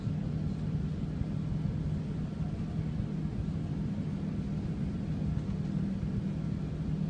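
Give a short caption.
Airbus A380 cabin noise in the climb just after takeoff: a steady low hum and rumble of the engines and airflow, heard inside the passenger cabin, holding an even level throughout.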